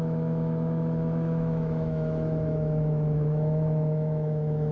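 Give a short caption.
Boat motor running steadily under way at cruising speed, a constant engine drone with little change in pitch.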